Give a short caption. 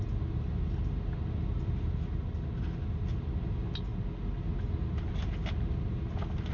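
Steady low rumble with a faint hum inside a car's cabin, with a few short crunchy clicks from eating fried chicken fingers.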